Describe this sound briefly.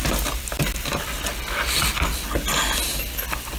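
Clicks and knocks of an electric blender motor being handled and fitted down into its plastic base housing.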